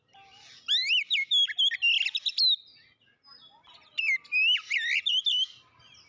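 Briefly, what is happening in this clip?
Oriental magpie-robin singing.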